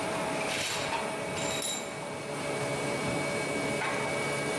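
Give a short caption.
Chain-link production line machinery: a steady hum with scattered metallic clanks and knocks from the furnace, bending and pressing machines.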